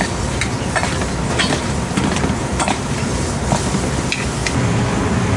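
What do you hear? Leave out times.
Metal spoon clinking and scraping against a stainless steel bowl as a wet corn, shrimp and mayonnaise mix is stirred: many quick, irregular clinks.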